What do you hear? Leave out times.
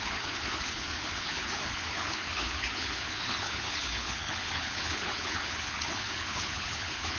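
Heavy rain hitting a car's windshield and roof, heard from inside the moving car: a steady hiss of rain with scattered drop ticks over a constant low road rumble.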